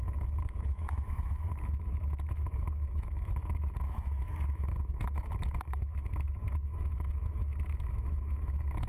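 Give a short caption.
Mountain bike rattling and clattering over a rough dirt trail, heard through a handlebar-mounted camera, with heavy wind rumble on the microphone from the speed of the descent.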